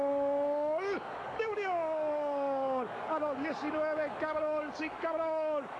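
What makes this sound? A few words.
commentator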